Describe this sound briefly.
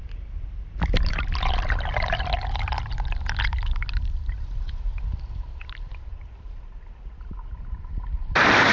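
Rushing river water splashing over a shallow rapid, close to the camera.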